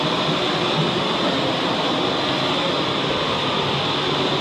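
Handheld long-wand gas torch burning with a steady, loud, even rushing noise.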